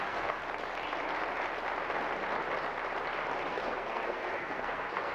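An audience breaks into steady applause, many hands clapping at once.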